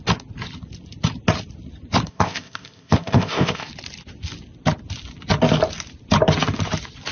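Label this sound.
slime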